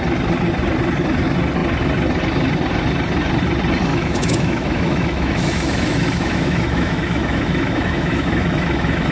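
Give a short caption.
Narrow-gauge diesel locomotive's engine running steadily at low revs as the locomotive moves slowly forward, with a few brief hisses.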